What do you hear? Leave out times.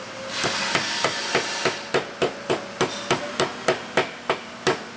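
Hammer pounding a steel dust cap to drive a new bearing seal down into a Pottinger Terra Disk bearing housing.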